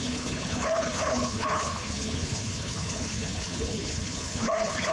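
Short animal calls: three clipped notes in quick succession about a second in, then two more near the end, over a faint steady background hum.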